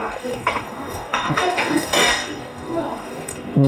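Dishes and cutlery clinking, with small clicks and one sharp, ringing clink about two seconds in.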